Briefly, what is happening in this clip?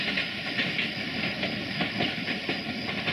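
A train rolling along the track, with wheels clicking over rail joints.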